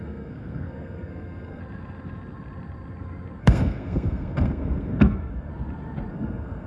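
Aerial fireworks shells bursting: a sharp, loud bang about three seconds in, then three more reports within the next second and a half, over a steady low background.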